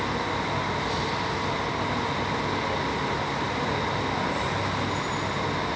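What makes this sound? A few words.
bus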